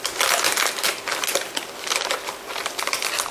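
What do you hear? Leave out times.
Plastic packaging crinkling as a hand rummages in a shipping box and grips a circuit board in its metallised anti-static bag. Irregular crackles throughout.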